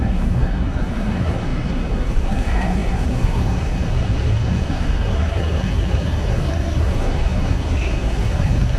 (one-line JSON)
{"title": "18 Elliott Street Auckland Central 1010", "date": "2010-09-29 02:20:00", "description": "street sounds from side walk", "latitude": "-36.85", "longitude": "174.76", "altitude": "1", "timezone": "Pacific/Auckland"}